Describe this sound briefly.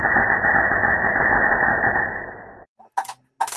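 MIG welder arc crackling as stainless steel is welded.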